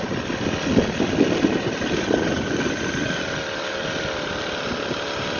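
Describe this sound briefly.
An engine running steadily at an even speed.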